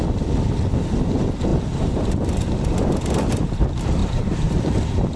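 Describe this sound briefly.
Wind buffeting the microphone of a moving motorcycle, with the bike's engine running underneath; a loud, steady rush that starts abruptly as the ride gets going.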